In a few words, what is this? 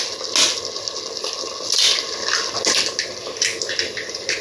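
simmering pan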